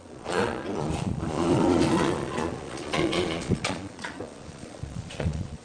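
KONE hydraulic elevator's sliding car doors opening with a motor hum, followed by several sharp door clicks and knocks.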